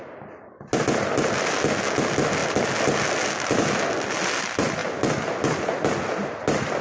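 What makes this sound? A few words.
fireworks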